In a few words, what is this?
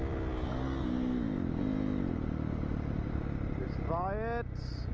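motorcycle engine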